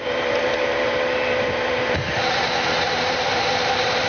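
Truck-mounted forestry crane with a harvester head, its engine and hydraulics running with a steady mechanical hum and a constant tone; a higher hiss rises a little about two seconds in.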